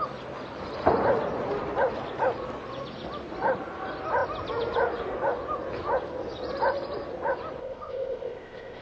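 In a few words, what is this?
dog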